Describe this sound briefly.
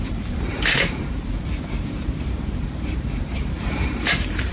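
A few sharp light taps or clicks, three of them spread out.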